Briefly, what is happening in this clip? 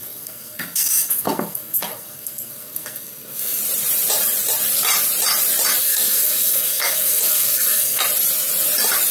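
Ginger-garlic paste sizzling as it hits hot oil and fried onions in a pressure cooker.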